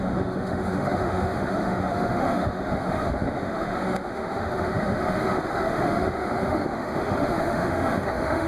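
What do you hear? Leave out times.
Diesel engine of a John Deere crawler dozer running steadily under load as it pushes a root rake through cleared ground.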